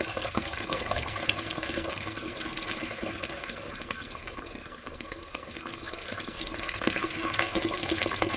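Water running from a PVC downspout pipe through wire mesh into a plastic rain barrel, a steady splashing flow as the barrel fills. It fades briefly about halfway through, then rises again.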